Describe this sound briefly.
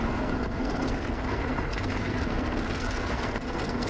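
Mountain bike rolling fast downhill on a gravel road: tyre rumble on the loose surface and wind rushing over the microphone, with a steady hum underneath and occasional knocks from the bike over bumps.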